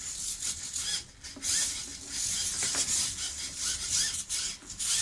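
Metal-gear hobby servo motors of a 3D-printed robot arm whirring in many short rising and falling whines as the arm moves, with a faint gear rasp.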